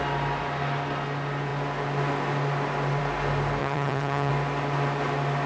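Honda Civic Type R EP3's K20 four-cylinder engine running at a steady speed on a chassis dyno, a constant hum with a rushing of air from the large dyno cooling fan.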